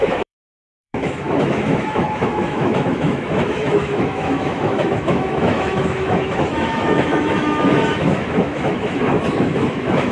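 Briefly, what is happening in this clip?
An LHB express train hauled by a WAP-7 electric locomotive running through at speed, its wheels clattering over the rail joints.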